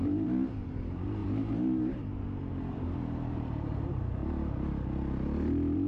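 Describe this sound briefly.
Dirt bike engine revving under hard throttle, the note climbing and falling continually.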